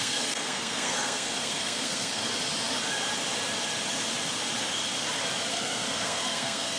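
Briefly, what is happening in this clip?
Steady hiss of a car-body paint spray booth, with robotic spray guns atomising paint over moving air, and a faint steady high whine running through it.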